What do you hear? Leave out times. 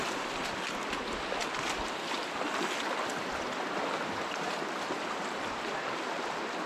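Shallow river water rushing steadily over stones, with small sharp splashes scattered all through it.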